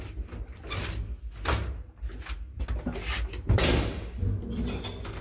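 Old lift's folding scissor gate, wooden slats on metal links, being pulled shut by hand: a series of rattling clacks about a second apart, the loudest about three and a half seconds in.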